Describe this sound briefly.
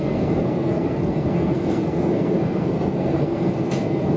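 Cabin noise of a Boeing 737-8200 (737 MAX) in flight, heard from a window seat: a steady roar of airflow and its CFM LEAP-1B engines, with a constant hum. A few faint ticks sound over it.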